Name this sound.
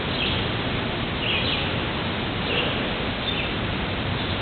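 bird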